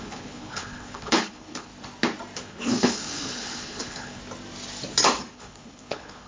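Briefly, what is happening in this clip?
Sharp metal clicks and knocks from a hand-worked pen assembly press as the pen's twist mechanism is pressed into the tube.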